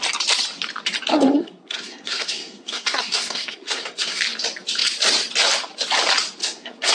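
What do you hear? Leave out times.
Foil-lined potato chip bags crinkling as they are handled and snipped with scissors into thin strips, in irregular bursts with short pauses.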